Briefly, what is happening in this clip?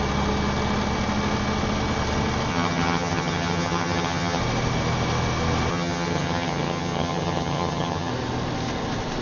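Scania CN94UA OmniCity articulated bus's Scania DSC9 diesel engine with ZF 4HP590 automatic gearbox running and pulling away.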